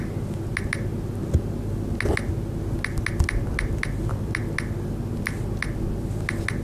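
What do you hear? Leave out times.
Typing on a Samsung tablet's on-screen keyboard: a string of short, sharp key-press clicks at an uneven pace, often two or three in quick succession.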